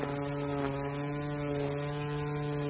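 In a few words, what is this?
string trimmer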